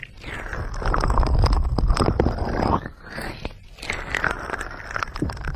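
Fingers rubbing and cupping the silicone ears of a binaural microphone: close, muffled swishing strokes with a deep rumble and a few small clicks. The strokes ease off about halfway through, then pick up again.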